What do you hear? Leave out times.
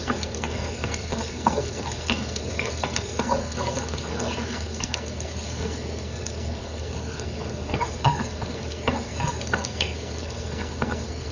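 Sliced garlic sizzling in hot oil in a nonstick pot while a wooden spoon stirs and scrapes, with scattered light taps of the spoon on the pot.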